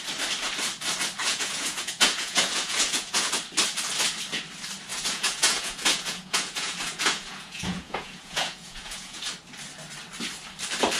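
Clear plastic wrapping crinkling and rustling as it is cut open and pulled off a foam model-airplane wing. Dense irregular crackles, thinning for a few seconds past the middle and picking up again near the end.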